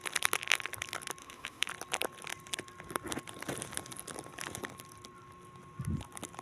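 Close-up handling noise from the Marshall Major IV headphones being handled: a dense run of small crackles, clicks and creaks over a faint steady high tone. It cuts off suddenly near the end.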